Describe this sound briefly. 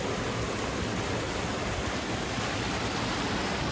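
Rushing water of a mountain stream and small waterfall.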